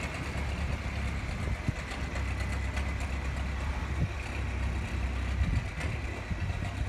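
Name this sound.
tractor engine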